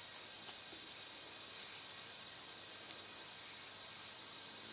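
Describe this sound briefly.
Night-time insect chorus, a steady high-pitched trill of calling insects that never breaks.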